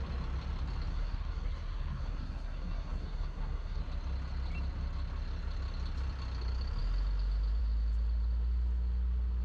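Engine of a dump truck loaded with broken concrete, running steadily as it pulls away. It grows louder and deeper from about six and a half seconds in as it accelerates.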